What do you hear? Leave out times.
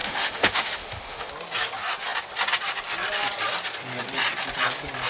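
Creaking and rubbing of a loaded wooden shoulder pole and woven baskets carrying raw sulphur, with irregular scraping crackles and a couple of sharper knocks. Faint voices in the background.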